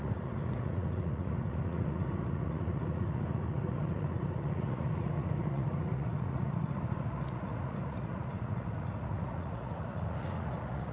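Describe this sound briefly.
Freight train's EMD diesel locomotives approaching with a steady low engine rumble and faint horn sounds.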